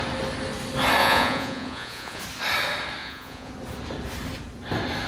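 A man breathing out heavily three times, soft audible exhales about one to two seconds apart, as he stretches his arms overhead on a massage table.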